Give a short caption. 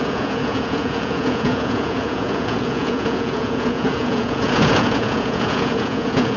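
Engine of a rail motorcar running steadily as it travels along the track, a continuous hum with rough running noise.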